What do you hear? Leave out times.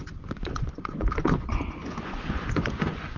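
Irregular small clicks, rattles and knocks from hands working pliers, a lure and a caught bass against a plastic fishing kayak's deck.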